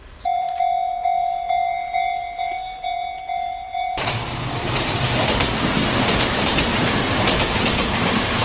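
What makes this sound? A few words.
train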